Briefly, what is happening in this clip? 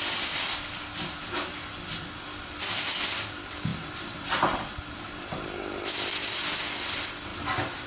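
Water hissing and splashing inside the drum of a Samsung WW80J5555 front-loading washing machine on a delicates wash, in repeated bursts. Two long bursts come early on.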